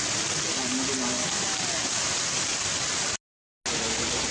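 Heavy rain pouring down steadily, a dense even hiss of drops on stone and foliage; it cuts out abruptly for about half a second around three and a half seconds in.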